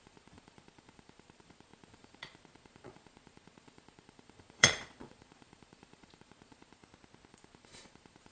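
Fork clinking against a dinner plate: two light taps a little after one and a half seconds in, then one sharp, ringing clink about four and a half seconds in.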